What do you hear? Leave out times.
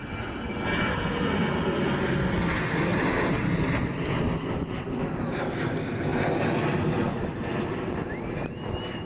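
Boeing 737-800's twin CFM56-7B turbofan engines at climb-out thrust as the jet passes overhead after takeoff.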